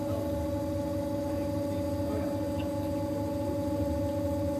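CNC milling machine spindle spinning a white plastic workpiece against a fixed cutting tool, turning it like a lathe as long chips peel off. A steady machine hum with a constant whine that holds unchanged throughout.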